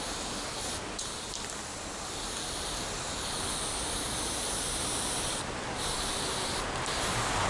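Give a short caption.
Aerosol spray-paint can hissing as it sprays.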